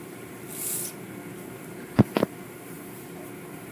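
Automatic tunnel car wash heard from inside the car: a steady machinery hum, a brief hiss of spray about a second in, and two sharp knocks about halfway through, the loudest sounds.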